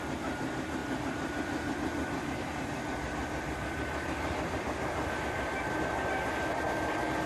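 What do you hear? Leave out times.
Sotetsu 7000 series electric train running on the line, heard from inside the car.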